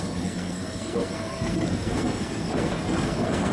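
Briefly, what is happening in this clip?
A single-deck electric tram running past on street track, its running gear rumbling.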